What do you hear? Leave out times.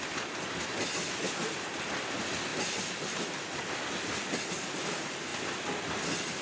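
Loaded covered hopper cars of a freight train rolling past at close range: a steady, continuous rumble and clatter of steel wheels on the rails.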